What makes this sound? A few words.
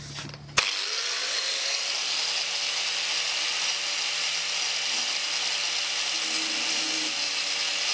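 angle grinder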